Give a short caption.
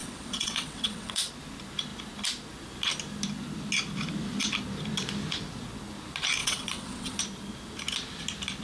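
Irregular small plastic and metal clicks and rattles from a Parkside electric nailer-stapler being worked by hand, its magazine not closing over a strip of brad nails that has jammed inside.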